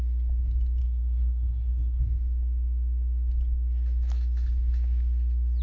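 Computer mouse clicking a few times, with some dull knocks, over a steady low electrical hum on the microphone. A brief high squeak falls in pitch about five and a half seconds in.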